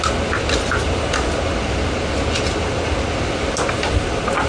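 Scattered light clicks and taps of a plastic yogurt cup against a plate as yogurt is emptied onto mayonnaise for ranch sauce.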